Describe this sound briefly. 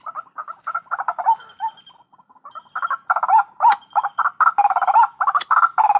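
White-breasted waterhen calls.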